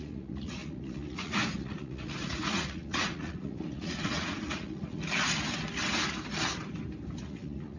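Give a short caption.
Gift-wrapping paper being ripped and crumpled off a cardboard box, in irregular bouts of tearing and rustling over a steady low hum.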